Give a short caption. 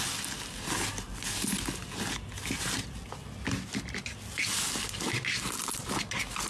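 Slime being squished and pulled by hand, giving irregular small crackles and pops.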